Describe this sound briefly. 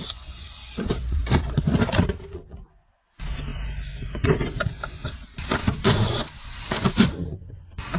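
Clattering and knocking of plastic and metal parts with short whirring bursts of a cordless Makita impact driver during hybrid battery work.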